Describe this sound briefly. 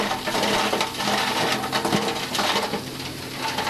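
Rocks clattering and sliding as a dump truck tips its bed, over the steady hum of the truck's running engine.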